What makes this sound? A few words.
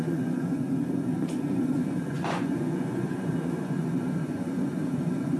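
gas burner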